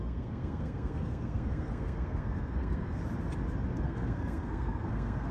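Steady road traffic noise, a constant low hum of vehicles.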